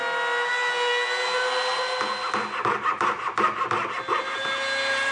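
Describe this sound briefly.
Woodworking shop sounds: a table saw running with steady tones.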